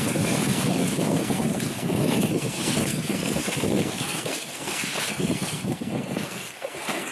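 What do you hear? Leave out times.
Lake floodwater rushing over and around a submerged footbridge deck, with wind buffeting the microphone.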